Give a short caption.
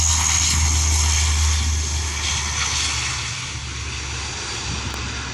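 Antonov An-24's two turboprop engines running as it rolls along the runway after landing: a steady low propeller drone under a high turbine whine that slowly falls.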